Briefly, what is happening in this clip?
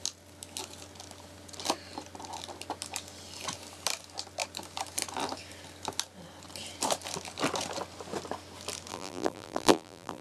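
A doll's plastic and cardboard packaging crinkling and rustling as it is worked open by hand, with bits of tearing and many scattered sharp clicks and snaps.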